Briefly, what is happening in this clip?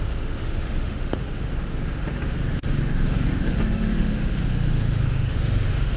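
Steady traffic on a rain-wet city road: cars and motorbikes passing, their engines and tyres on the wet surface making a continuous hiss with a low hum that swells and fades.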